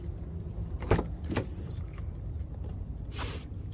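Rear door of a 2018 Dodge Journey being opened: a sharp latch click about a second in and a second click about half a second later, then a brief rustle, over a steady low hum.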